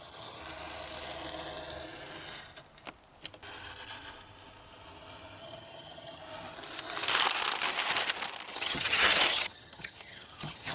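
Kraft masking paper crinkling and tearing as a utility knife cuts it away from a painted cabinet door. The sound is loudest for about two seconds two-thirds of the way through.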